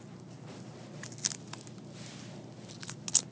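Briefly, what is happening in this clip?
Smartphone being broken apart by hand: a series of sharp cracks and snaps of its plastic and glass as the body is bent and pried.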